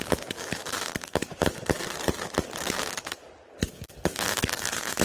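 Aerial fireworks going off in dense crackling with many sharp pops, easing off briefly about halfway through before a fresh volley starts.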